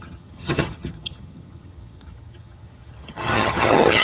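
Kitten pawing and clawing at a roll of paper towels: a few faint taps, then soft paper rustling and crinkling that grows louder in the second half.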